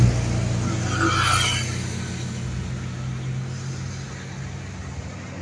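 A motor vehicle's engine hum as it passes on the street, loud at first and fading steadily as it drives away.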